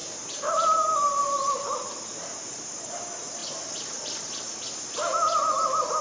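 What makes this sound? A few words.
insects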